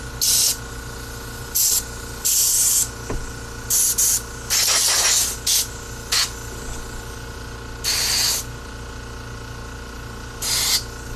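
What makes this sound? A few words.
air blow gun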